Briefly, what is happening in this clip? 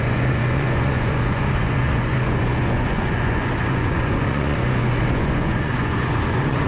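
Quad bike (ATV) engine running steadily under way, with wind rushing over the microphone.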